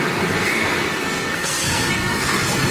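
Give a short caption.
Steady din of a busy hawker centre at mealtime: many overlapping voices and kitchen and ventilation noise blending into one continuous wash of sound, with a thin steady high whine through most of it.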